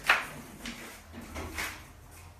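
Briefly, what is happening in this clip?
Thyssenkrupp hydraulic elevator doors sliding and closing.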